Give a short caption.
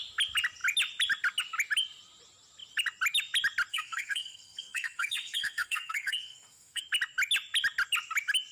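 Stripe-throated bulbul singing.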